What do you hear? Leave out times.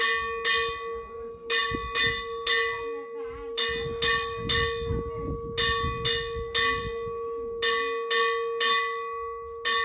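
Brass puja hand bell (ghanta) rung continuously with quick, uneven strokes that come in clusters. A clear ringing tone is held between the strikes. It accompanies the incense (dhoop) offering to the deities.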